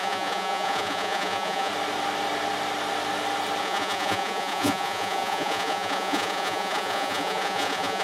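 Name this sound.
fume extractor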